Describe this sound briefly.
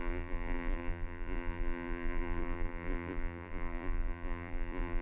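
Dirt bike engine running under way on a rough woodland trail, its pitch rising and falling a couple of times with the throttle.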